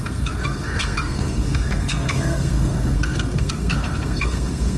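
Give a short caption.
Dry-erase marker squeaking and tapping on a whiteboard as words are written: an irregular string of short, high squeaks and light clicks over a low steady hum.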